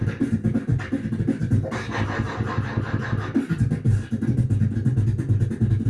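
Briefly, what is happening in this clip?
Freestyle beatboxing into a handheld microphone.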